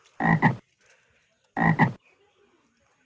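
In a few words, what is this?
animal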